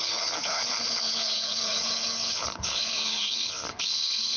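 Corded reciprocating saw running with its blade in the gap between a wooden fascia board and the roof sheathing, cutting through the nails. The motor's pitch wavers under load, and it stops briefly twice, about three and four seconds in, spinning back up each time.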